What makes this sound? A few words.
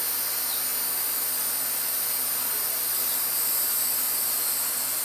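hum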